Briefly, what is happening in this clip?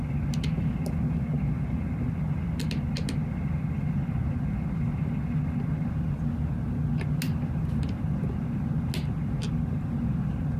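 Light, scattered clicks as a precision screwdriver works the small screws of a DJI Spark drone's front-facing sensor.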